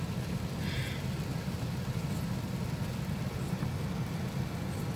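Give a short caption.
Steady low rumble of a car driving at highway speed on wet pavement, tyre and engine noise heard from inside the cabin.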